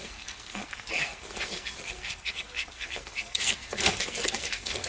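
Broody bantam hen shifting on her nest, rustling the straw and tucking eggs under her with scattered small clicks and rustles, with a few soft low clucks.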